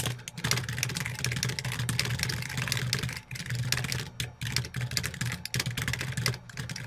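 Fast typing on a computer keyboard: a dense, continuous run of key clicks with a few brief pauses, over a low steady hum.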